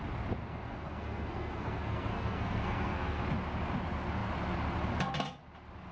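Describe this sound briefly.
Wacker Neuson 8003 excavator's diesel engine running steadily under hydraulic work as the arm and bucket move.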